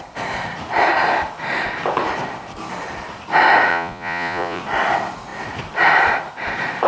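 A woman breathing hard under exertion: short, forceful exhales that recur about once a second.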